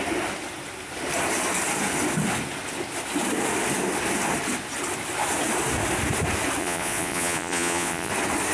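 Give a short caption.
Small sea waves washing and lapping around concrete pier pilings in shallow water.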